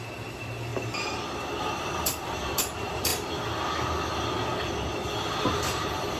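A few sharp metal clicks as steel bearing cups and a universal-joint cross are handled and fitted into a yoke, over a steady mechanical drone of workshop machinery.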